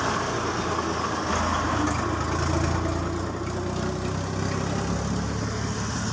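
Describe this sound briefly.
Street traffic.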